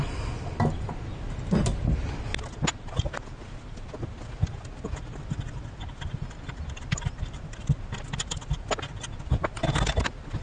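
Scattered metal clinks and knocks as a spanner works the nuts on a Pelton wheel hub and the cast metal buckets knock together on the bench. There is one sharp knock about two and a half seconds in and a burst of clattering near the end.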